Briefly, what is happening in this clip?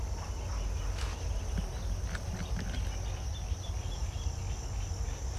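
Outdoor field ambience: insects trilling steadily at a high pitch, with scattered short bird chirps over a constant low rumble.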